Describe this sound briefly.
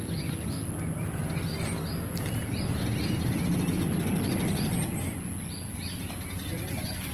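Outdoor ambience of small birds chirping over and over, with a steady high-pitched insect drone behind them.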